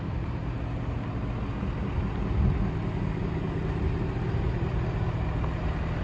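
Ford F-550's 6.7-litre Power Stroke V8 diesel idling steadily while the dump body's hydraulic hoist raises the bed.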